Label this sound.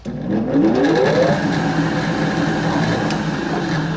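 drill press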